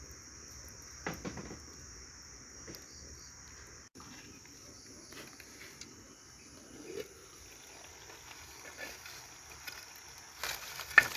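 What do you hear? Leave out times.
Wood fire crackling under a clay cooking pot, with scattered sharp pops and snaps.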